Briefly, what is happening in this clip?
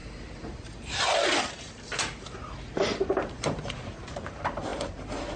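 Masking tape being pulled off and pressed onto a car's fender panel.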